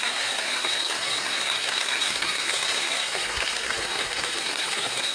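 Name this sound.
rain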